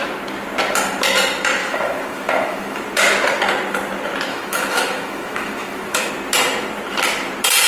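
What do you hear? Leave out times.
Irregular metallic clicks, taps and clinks of an Allen key, screws and nuts against a dining table's steel leg brackets and braces as a leg is fitted and tightened by hand.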